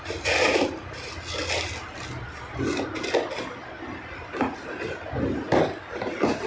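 Cardboard shoe box being handled: scattered scraping and rubbing sounds, with a sharp click about five and a half seconds in.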